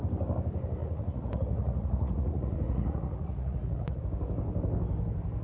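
Bell 205A-1 helicopter flying at a distance, its two-bladed main rotor beating in a fast, even pulse of about ten beats a second over a low hum. The sound grows fainter near the end as the helicopter moves away.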